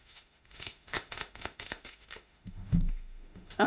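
A tarot deck being shuffled by hand: a run of light, irregular card snaps and flicks, with a brief low thump about three seconds in.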